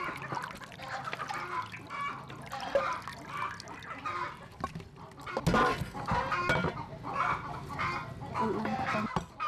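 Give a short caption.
Chickens clucking and calling again and again.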